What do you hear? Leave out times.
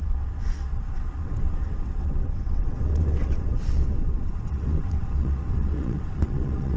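Wind buffeting the microphone of a camera carried on a moving bicycle.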